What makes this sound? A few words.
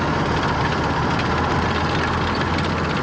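vehicle engine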